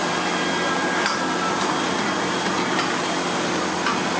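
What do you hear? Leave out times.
Metal ladle scraping and clinking against a steel frying pan of thick gravy.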